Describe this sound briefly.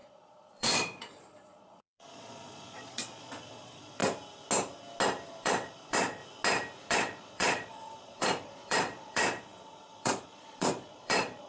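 Hand hammer striking red-hot steel on an anvil, with a short metallic ring after each blow.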